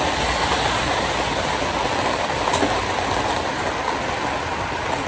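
Steady road noise inside a moving car on a wet road: tyres hissing on wet pavement. Faint ticks come every few seconds as the windshield wiper sweeps.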